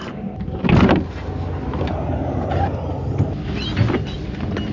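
Truck camper being packed up: one loud thump about a second in, then scattered clicks and light rattles as the camper's doors and gear are handled.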